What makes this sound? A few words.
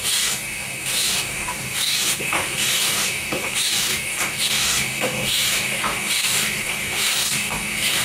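vegetable peeler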